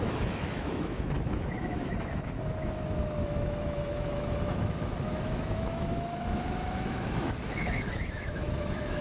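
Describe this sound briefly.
Go-kart's petrol engine running at speed on the track, with a loud, steady rumble.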